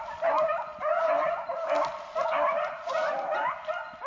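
Pack of rabbit-hunting dogs barking and yipping over one another in quick, repeated calls, the sound of the dogs on a rabbit's trail.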